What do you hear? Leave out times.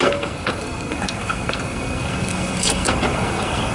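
Plastic top cover of a Briggs & Stratton lawnmower engine being fitted back into place by hand: irregular clicks, knocks and rattles of plastic against the engine.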